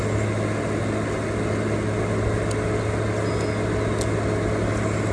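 A steady, even machine hum, with a few faint light clicks of small parts being handled.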